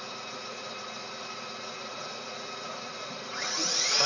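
Star SR-16 CNC Swiss lathe running with a steady mechanical hum and several steady whines. About three and a half seconds in, the rotary cross-milling and drilling tool spindle spins up with a rising whine to a louder, high-pitched whine at its top speed of 5,000 rpm, which sounds extremely nice.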